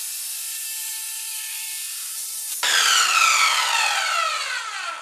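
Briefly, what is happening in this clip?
Ryobi corded 7-1/4 inch circular saw with a Diablo laminate blade spinning up with a rising whine and cutting through a stack of thin plastic laminate sheets.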